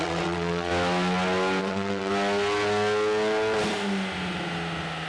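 Ford Focus ST's turbocharged 2.0-litre EcoBoost four-cylinder at full throttle on a chassis dyno, heard from the front near its Cobb intake, its pitch climbing steadily. Nearly four seconds in the throttle lifts with a brief rush of noise and the engine note drops and slowly falls away.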